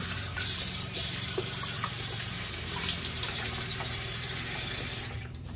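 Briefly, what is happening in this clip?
Tap running into a sink, with splashing as the face is rinsed after a shave.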